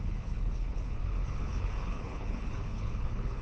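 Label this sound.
car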